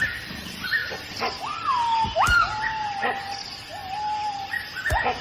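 Gibbon calling: a series of whooping notes, each sweeping quickly up in pitch, some held as a long level note, with two sharp knocks among them.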